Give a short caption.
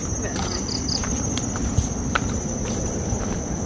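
Insects chirring in one steady, unbroken high-pitched drone, over footsteps on a trail, heard as scattered light clicks, and a low outdoor rumble.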